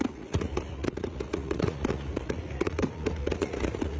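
Fireworks display: aerial shells and crackling stars going off in a dense run of sharp pops and bangs, several a second, over a steady low rumble.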